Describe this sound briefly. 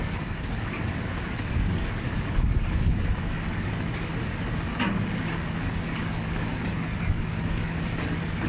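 Potato harvester running: a steady machine drone and hum from its engine and conveyors, with scattered knocks and rattles of potatoes tumbling over the picking table.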